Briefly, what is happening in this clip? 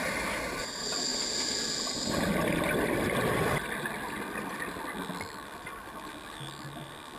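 Scuba diver's regulator breathing, heard through the camera housing.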